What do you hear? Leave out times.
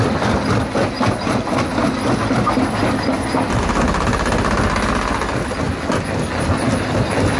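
Stone jaw crusher running and crushing rock.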